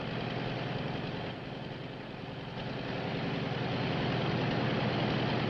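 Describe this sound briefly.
Radial piston engines of a twin-engine propeller airliner running on the ground, a dense throbbing drone.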